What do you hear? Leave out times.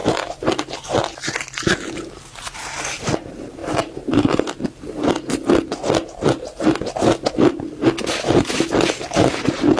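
Crisp, dry blender-shaved white ice crunched between the teeth in quick, dense bites, picked up close on a clip-on microphone.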